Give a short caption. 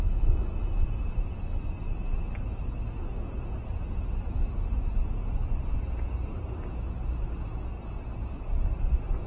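Steady, high-pitched drone of a summer insect chorus in the trees, unbroken throughout, over a low fluctuating rumble of wind on the microphone.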